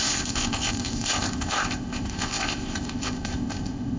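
Foil trading-card pack wrapper being torn open and crinkled by hand, with a few sharper rips in the first two seconds, then quieter rustling.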